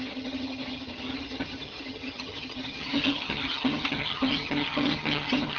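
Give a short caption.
A metal spoon stirring thick chocolate sauce in a steel pot as it is cooked down to thicken, giving a continuous wet scraping with small clicks against the pot, over a steady low hum.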